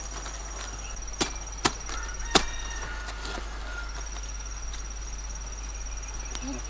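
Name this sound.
cabbage leaves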